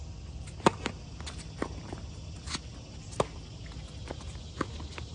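Tennis ball struck by rackets in a rally: the serve cracks loudest about half a second in, then returns follow roughly every second and a half. Quieter footsteps and shoe scuffs on the hard court come in between.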